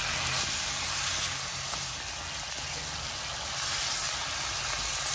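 Diced pineapple with its juice and chopped vegetables sizzling steadily in a hot frying pan as they are stirred in.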